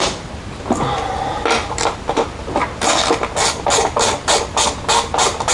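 Ratchet wrench with a 10 mm socket loosening a throttle body mounting bolt. It clicks in quick, even strokes about four a second from about two and a half seconds in, after a few scattered metal taps and scrapes.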